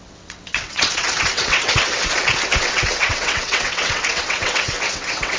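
Audience applauding, starting just under half a second in and easing off slightly near the end.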